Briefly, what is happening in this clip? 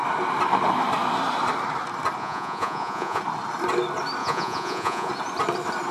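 Steam roller running and moving slowly forward over gravel, giving a steady, dense mechanical clatter.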